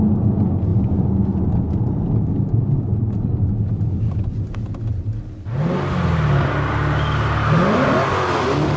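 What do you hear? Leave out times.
Mercedes GLA 45 AMG's turbocharged four-cylinder engine heard from inside the cabin under way, a steady drone with a couple of brief rises in pitch.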